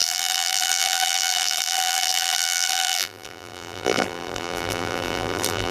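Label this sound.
router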